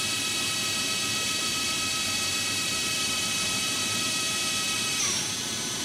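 Spindle of a Cincinnati Milacron Arrow 1250 CNC vertical machining center running at 3,000 RPM, a steady whine made of several high tones. A little over four and a half seconds in, the whine drops in pitch as the spindle slows down toward its next speed step.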